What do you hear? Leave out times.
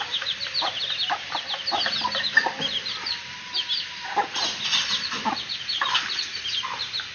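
Chickens clucking and peeping, many short high calls over one another, with a few light knocks.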